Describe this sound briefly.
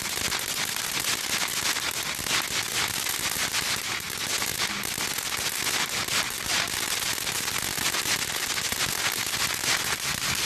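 TNT Fireworks Surf's Up ground fountain firing.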